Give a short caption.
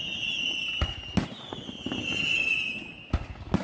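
Daytime fireworks.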